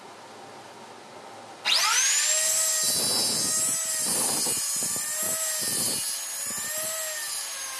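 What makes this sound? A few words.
miter saw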